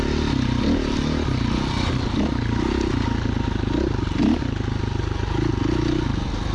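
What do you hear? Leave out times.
Husqvarna FE 501's single-cylinder four-stroke engine being ridden, its note rising and falling as the throttle opens and closes, with scattered clatter from the bike.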